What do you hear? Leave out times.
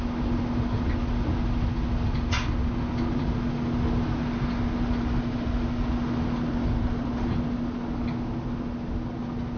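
Large drum shop fan running steadily: a constant hum over a broad rushing noise.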